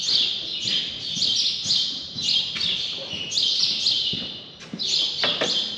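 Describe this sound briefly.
Many small birds chirping in a dense, continuous chorus of quick, high chirps, with a few duller knocks from work going on underneath.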